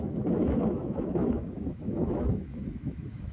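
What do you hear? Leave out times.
Slalom skis scraping and carving on hard snow as a racer passes close by.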